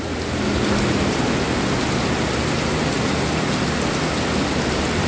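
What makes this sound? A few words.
rain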